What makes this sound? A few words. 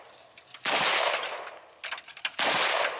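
gunshot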